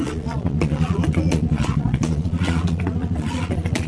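Cleaver chopping through fish on a wooden block, with sharp chops coming every half second or so. Under the chops an engine runs steadily, along with voices.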